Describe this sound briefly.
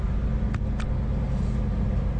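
Scania S500 truck's diesel engine running steadily at low revs, heard from inside the cab.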